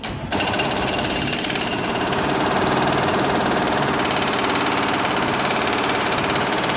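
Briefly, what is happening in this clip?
Hydraulic breaker on a Brokk 100 remote-controlled demolition robot hammering into a reinforced-concrete bridge deck. It comes in spells.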